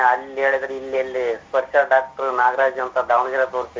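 Speech only: a person talking continuously in conversation.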